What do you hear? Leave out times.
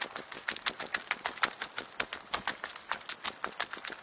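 Footsteps of a walker on a mountain hiking trail, sped up by fast-forwarding into a rapid, uneven run of sharp clicks.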